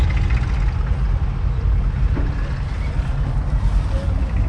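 McCormick Deering WD6 four-cylinder 4.1-litre diesel tractor engine idling steadily, with a fast, even low pulsing.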